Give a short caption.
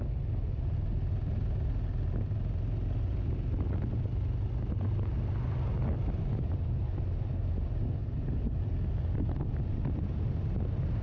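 Wind buffeting the microphone of a handlebar-mounted action camera over the steady running of a 1994 Kawasaki Vulcan 500's parallel-twin engine at cruising speed.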